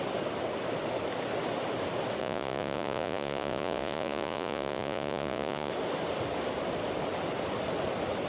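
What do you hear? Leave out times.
Steady rush of flowing river water, an even noise with no breaks or changes.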